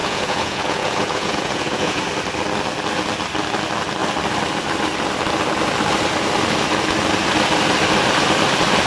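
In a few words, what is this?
firecrackers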